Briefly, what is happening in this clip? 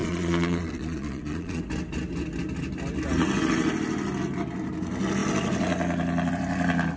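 Chevrolet Camaro engine revved hard through its quad exhaust about half a dozen times, each rev climbing and falling back.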